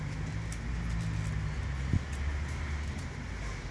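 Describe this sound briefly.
Cleaver chopping poached chicken on a thick round wooden chopping block.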